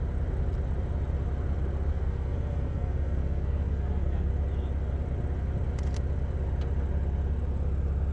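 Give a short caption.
A car engine idling steadily, a constant low hum.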